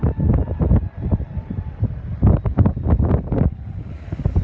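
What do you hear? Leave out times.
Wind buffeting the microphone in gusts and thumps.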